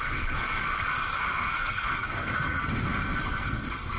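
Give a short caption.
Skis sliding and scraping over packed snow in a steady hiss, with wind rumbling on the microphone.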